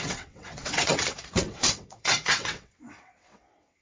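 Rustling and knocking of objects being moved about and picked up on a workbench, with one sharp clack a little under two seconds in; the handling noise stops about three seconds in.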